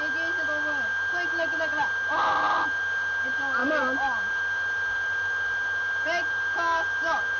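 Loud steady hiss with a constant high-pitched whine over voice-call audio, with a wordless voice rising and falling through it; a brief buzzy tone sounds about two and a half seconds in.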